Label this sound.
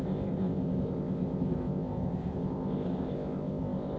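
motorboat engine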